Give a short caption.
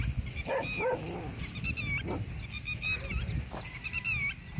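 Red-wattled lapwings giving repeated sharp, shrill alarm calls, the birds mobbing dogs near their eggs.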